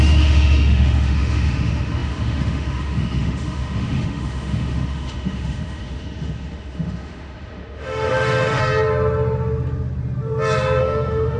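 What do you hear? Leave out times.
Sounder commuter train passing, a steady low rumble of the locomotive and rail cars.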